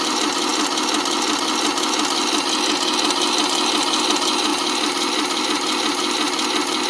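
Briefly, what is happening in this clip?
Simulated tank engine sound from the RC Tiger 131 model's sound unit, running steadily with a fast, even throb.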